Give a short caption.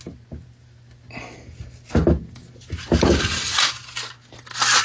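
A few handling clicks and knocks as the starter rope is untied and pulled out of a Troy-Bilt TB22EC string trimmer's recoil starter.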